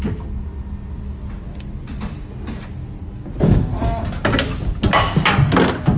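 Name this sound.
injection molding machine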